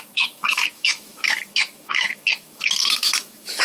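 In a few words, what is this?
dog chewing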